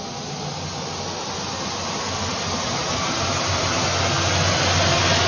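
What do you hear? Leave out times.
A vehicle approaching.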